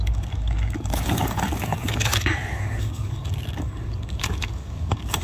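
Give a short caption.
Handling noise as an RC rock crawler is picked up off the rocks and turned over.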